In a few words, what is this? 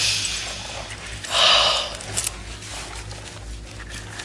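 restraint straps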